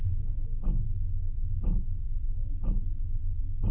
Sound effects > Objects / House appliances
GEOFONE Clock Tick
clock, geophon, tick, ticking